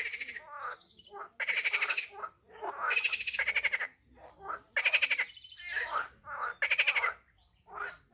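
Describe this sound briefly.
Frogs calling from a pond.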